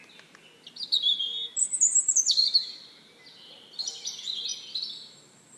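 Birds chirping: a string of short high calls and whistled phrases, several of them sliding down in pitch.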